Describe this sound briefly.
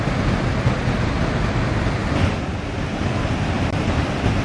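Fast mountain river rushing over rocks and rapids: a loud, steady roar of water whose tone shifts abruptly a couple of times.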